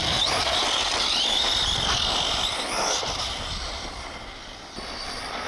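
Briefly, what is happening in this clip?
Traxxas brushless electric RC truck whining at speed, the motor pitch rising and falling with the throttle, over a steady low rumble.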